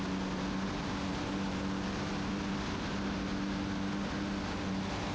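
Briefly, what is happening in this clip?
Small single-cylinder piston engine of an RC model airplane running in flight, heard up close from a camera mounted on the plane, with wind rushing over the microphone. The engine note holds steady, dipping and rising slightly a few times as the throttle changes.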